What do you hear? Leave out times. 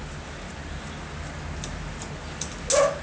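Clinks and knocks of metal parts and a screwdriver being handled and set down on the bench while an old circular saw is taken apart.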